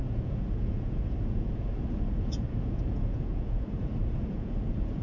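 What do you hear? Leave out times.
A car driving at highway speed, heard from inside the cabin: a steady low rumble of tyre, road and engine noise.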